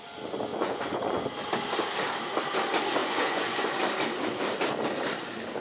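Enshū Railway electric train passing the level crossing, its wheels clattering over the rail joints, growing loud about half a second in and staying loud.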